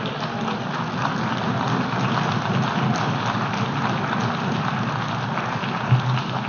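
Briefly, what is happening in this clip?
Audience applauding in a large hall, fairly faint.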